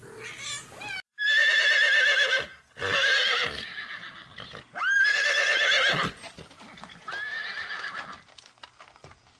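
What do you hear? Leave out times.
Horse whinnying: a run of about five long neighs with a quavering pitch.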